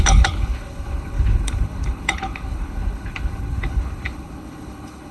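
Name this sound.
wrench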